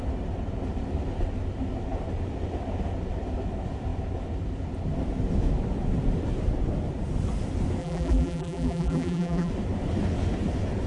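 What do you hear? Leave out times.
Passenger train running at speed, heard from inside the carriage: a steady low rumble of wheels on the track with a few faint clicks.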